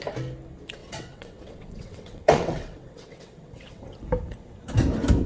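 Kitchen clatter: scattered short knocks and clinks of cookware and utensils being handled, loudest about two and a half seconds in, with a cluster of knocks near the end.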